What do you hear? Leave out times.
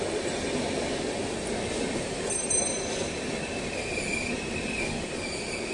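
Passenger coaches of the arriving Karnavati Express roll past with a steady rumble of wheels on rail.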